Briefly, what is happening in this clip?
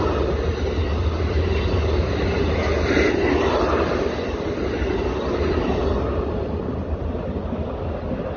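Amtrak passenger train of Superliner bilevel cars passing at speed, its wheels running on the rails with a rush of air.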